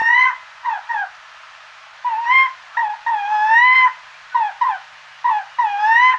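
Eurasian jay calling: a series of short, clear, whistled call notes in irregular groups. Some are brief down-slurs and others are longer up-slurred mews, the longest about halfway through.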